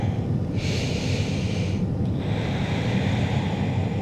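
A woman breathing slowly and faintly: one long breath starting about a second in, then a second, softer one just after the midpoint, over a low hum of room tone.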